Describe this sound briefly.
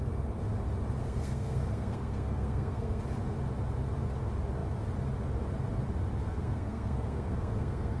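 Steady low hum inside a stationary car's cabin.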